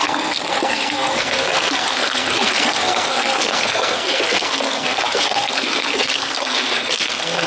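Continuous sloshing and splashing of deep floodwater as several people wade through it, legs pushing through the water in a steady run of short splashes.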